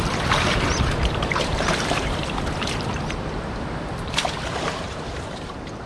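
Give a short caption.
Legs wading through shallow river water, splashing with each step, over a steady low rumble of wind on the microphone.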